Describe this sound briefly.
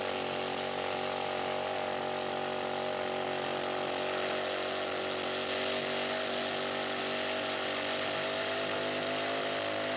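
Front-engine nitro slingshot dragster's engine running on at a steady high rev while the crashed car sits in a cloud of smoke pouring from its rear wheels.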